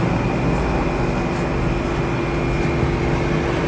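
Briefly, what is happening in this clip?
A steady low motor-like hum, with faint soft sounds of a hand working moist rice-flour dough in a bowl.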